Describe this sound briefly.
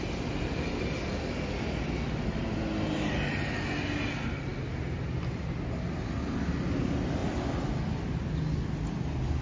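Road traffic going by: a steady rumble of passing cars and motorbikes.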